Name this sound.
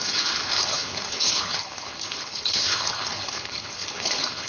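stirring pot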